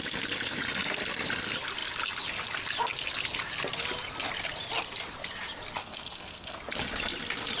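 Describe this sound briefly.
Tap water running into a stainless steel sink, splashing over hands and small crocodile carcasses as they are rinsed, with scattered small knocks and splashes.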